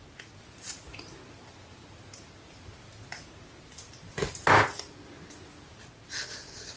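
Hands handling paper and a small craft tool at a desk: faint scattered clicks, one sharp tap about halfway through, then a brief rustle of paper.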